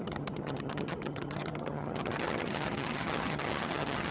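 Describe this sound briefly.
Wind buffeting the microphone of a moving vehicle, over the steady noise of its running engine.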